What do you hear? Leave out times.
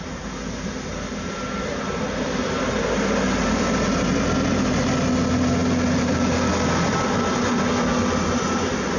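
Self-propelled DP-560 rail diagnostic vehicle running along the tracks, its engine noise carrying a steady whine over a low hum.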